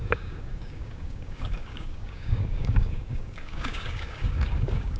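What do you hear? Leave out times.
Water sloshing and lapping around a camera held at the waterline, with an uneven low rumble and many scattered knocks and splashes.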